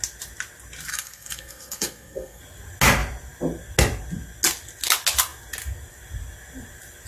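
A raw egg tapped sharply against the rim of a ceramic bowl twice, about a second apart, cracking the shell, followed by lighter clicks as the shell is pulled open.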